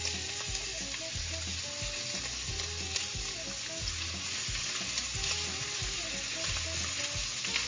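Chopped Spanish onions sizzling in sunflower oil in a stainless steel sauté pan, stirred with a slotted spatula that ticks against the pan.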